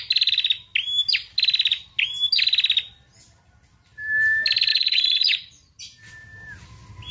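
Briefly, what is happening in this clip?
Female ashy tailorbird calling.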